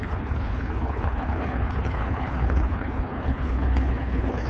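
Low rumble of an approaching train growing slowly louder, with a faint high wheel squeal beginning near the end.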